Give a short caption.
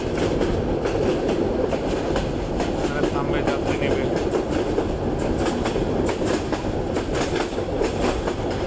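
Train running steadily along the track, its wheels clattering continuously over the rails, heard from on board.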